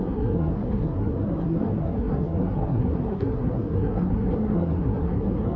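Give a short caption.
Steady in-flight cabin noise of an Airbus A320-214, heard from a window seat: the rush of air past the fuselage and the drone of its CFM56 engines, with a steady low hum beneath and no change in level.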